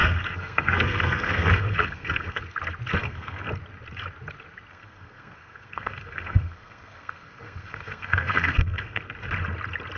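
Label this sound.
water splashing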